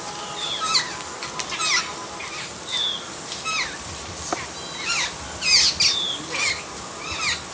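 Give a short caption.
Small birds chirping faintly: many short, separate calls scattered throughout.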